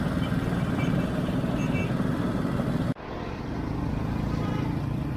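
Small petrol engine of a sugarcane-juice crusher running steadily, with street traffic around it. The sound cuts off abruptly a little over two and a half seconds in and gives way to steady street traffic noise.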